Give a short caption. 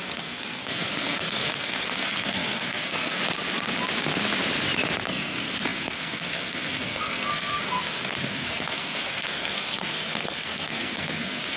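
Steady rain in a forest, with large drops landing on leaves as frequent sharp taps.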